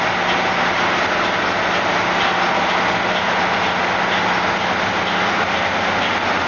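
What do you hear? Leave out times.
1967 Doxford four-cylinder opposed-piston marine diesel engine (eight pistons, turbocharged) running steadily at constant speed: a loud, even engine-room drone with a low hum and a busy mechanical clatter over it.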